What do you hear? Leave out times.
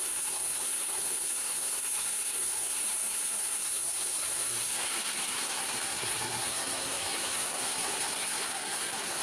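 Horizontal single-cylinder diesel engine running steadily under load, driving a sawmill band saw while a log is fed through the blade.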